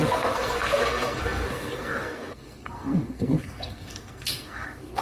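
Milk pouring in a stream from a steel jug into a wide pan of fried vermicelli and carrots, splashing and filling; the pour tails off about two and a half seconds in. Then a spatula stirring the milk, with a few light scrapes against the pan.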